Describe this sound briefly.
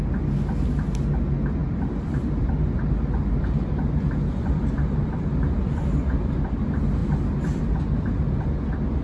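Scania K410EB coach's rear-mounted 13-litre straight-six diesel idling steadily, heard from inside the passenger cabin while the coach stands in traffic.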